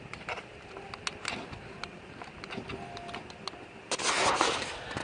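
Small clicks and scrapes of bent test wires being worked into the pins of a plastic wiring connector at the ignition coil, the wires not going in. About three and a half seconds in there is a louder burst of noise lasting under a second.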